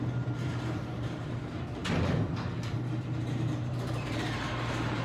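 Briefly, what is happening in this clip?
Chamberlain chain-drive garage door opener lowering a sectional garage door: a steady motor hum with the chain rattling along the rail, which is noisier than it should be because the chain rubs on a slightly bowed rail.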